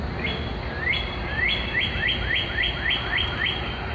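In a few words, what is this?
bird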